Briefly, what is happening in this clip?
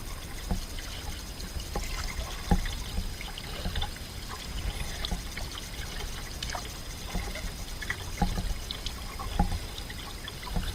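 Kayak paddle strokes in calm river water.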